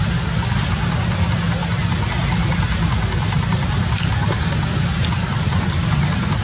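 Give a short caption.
Steady low outdoor rumble, with a thin high tone held throughout and a few short sharp clicks.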